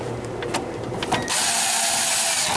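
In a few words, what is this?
power screwdriver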